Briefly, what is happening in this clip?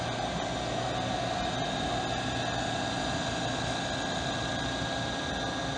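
Steady hum and fan whir of a Doosan VC400 CNC vertical machining center standing under power, with its electrical cabinet fans and spindle oil cooler running. Several steady tones run through it.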